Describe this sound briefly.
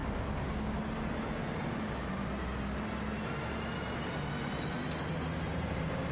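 Steady city traffic noise: the low rumble of passing buses and cars.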